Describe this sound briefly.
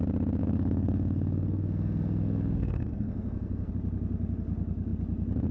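Triumph Scrambler 1200 XC's 1200 cc parallel-twin engine under way, its note climbing and dropping back several times as the bike accelerates and changes gear.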